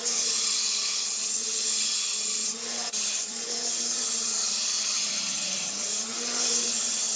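Belt grinder running with a steel knife blank from a lawnmower blade held against the abrasive belt. The motor hum wavers and dips in pitch every few seconds, while a high hissing rasp of steel on the belt swells and fades with each grinding pass.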